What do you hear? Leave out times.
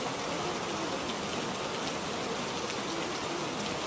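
Steady rain: an even hiss of falling rain with no distinct drops or events standing out, holding the same level throughout.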